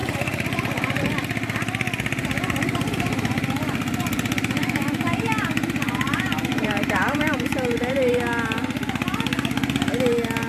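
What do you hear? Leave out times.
A small engine running steadily at an even speed throughout, with indistinct voices talking over it.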